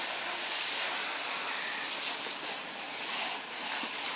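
Fire hose spraying water onto a smoking car, a steady loud hiss.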